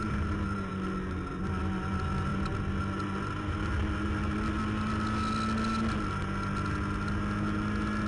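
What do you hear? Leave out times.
Rally car engine at high revs, heard from inside the cabin at full rally pace. Its pitch climbs and falls back several times as the driver shifts, lifts and accelerates again.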